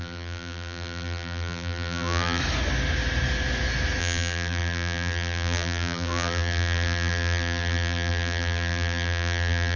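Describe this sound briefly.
CNC gang tool lathe running a machining cycle: a steady whine from the spindle and drives that dips and rises in pitch several times as the spindle changes speed.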